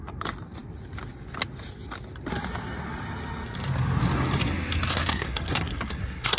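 A 1000-yen note being handled and fed into a vending machine's bill slot: a run of small clicks and rustles. A louder rushing rumble swells about two seconds in and eases off near the end.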